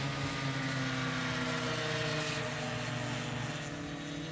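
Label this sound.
motorcycle engine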